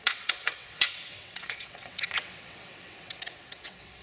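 Sharp metal clicks and clinks as a negative battery cable terminal is refitted and fastened onto the battery post of a pickup: a dozen or so irregular taps, thickest in the first couple of seconds, with a few more near the end.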